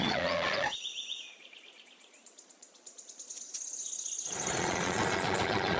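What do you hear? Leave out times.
Tractor engine running steadily at idle.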